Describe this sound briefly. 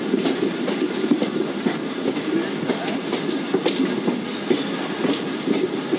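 Passenger train coaches running along the line, heard from the side of a moving coach: a steady rumble of wheels on rails, with frequent sharp clicks and clacks from the track.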